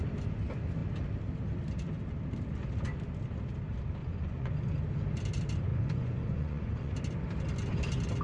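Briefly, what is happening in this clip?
Lorry driving at a steady pace on a rough, patched road: a low, steady drone of diesel engine and tyre noise, with frequent short rattles and knocks throughout.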